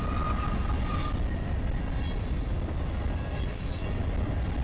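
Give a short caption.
Freight train of covered hopper cars rolling past close by: a steady heavy rumble of steel wheels on rail.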